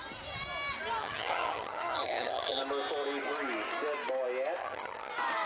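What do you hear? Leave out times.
Football spectators' many overlapping voices, talking and shouting all at once, with no single voice clear.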